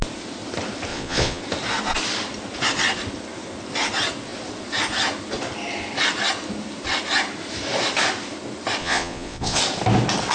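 Food being worked by hand on a wooden board: irregular scraping and light knocks.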